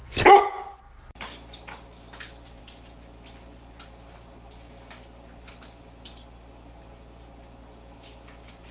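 A dog gives one loud, short, falling yelp less than half a second in. After that comes a faint steady hum with scattered light ticks and clicks as a small dog moves about on a tiled floor.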